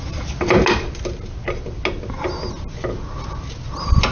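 Light metallic clicks and taps from handling rear drum brake shoes and their springs: two sharp clicks about a second in, a few faint ticks, and a dull knock near the end.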